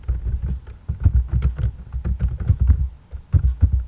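Computer keyboard being typed on: a quick, uneven run of keystrokes, with brief lulls about a second in and again about three seconds in.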